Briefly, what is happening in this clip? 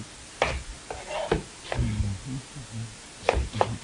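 Kitchen knife slicing a peeled onion on a plastic cutting board: about a dozen light, irregularly spaced knocks as the blade cuts through and strikes the board.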